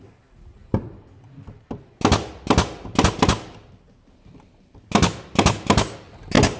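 Nail gun driving nails through a backer block into pallet wood: one knock, then a rapid string of sharp shots about two seconds in and another from about five seconds in.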